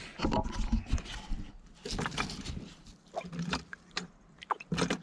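Portable hand-pump water filter being worked, a string of uneven knocking and scraping strokes from the pump. It is passing water only slowly, which he puts down to the cartridge possibly being clogged.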